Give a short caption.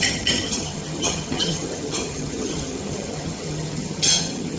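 Cutlery clinking against a plate as someone eats: about a dozen short, irregular clinks.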